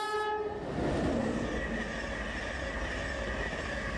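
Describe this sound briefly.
InterCity 225 express train (Class 91 locomotive with Mark 4 coaches) passing through at speed.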